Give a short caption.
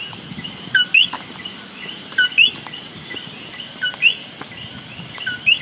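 Chorus of common coquí frogs calling.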